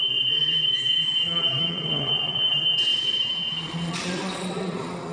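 Boxing gym round-timer buzzer sounding one long, steady, high-pitched tone that cuts off about three and a half seconds in, marking a round change, with gym voices behind it.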